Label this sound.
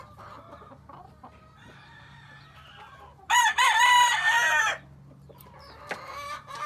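rooster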